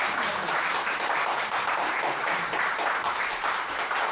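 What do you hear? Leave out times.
Audience applauding with steady clapping, a few voices mixed in among it.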